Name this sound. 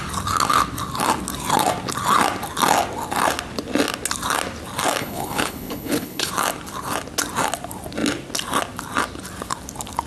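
clay crunching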